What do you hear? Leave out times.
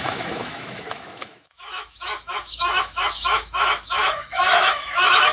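Shallow stream running steadily, with small wet clicks of hands kneading minced meat in a plastic bowl.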